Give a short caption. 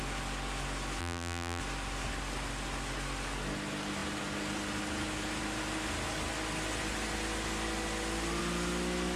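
Outboard motor of a small open passenger launch running and speeding up.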